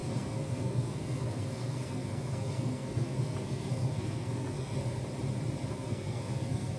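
Steady low mechanical hum, with a few faint taps of a kitchen knife on a wooden chopping board.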